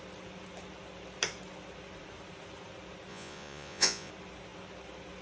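Metal fork clicking against a plate a few times as food is picked up, the loudest click about four seconds in, over a steady low hum.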